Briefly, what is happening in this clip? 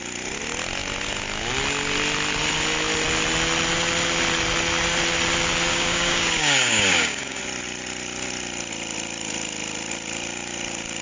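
Kioritz 21cc two-stroke brush cutter engine running.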